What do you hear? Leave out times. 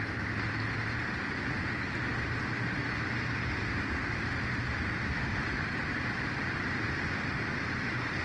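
Steady wind noise and hiss on an outdoor microphone, with low rumbling gusts swelling and easing.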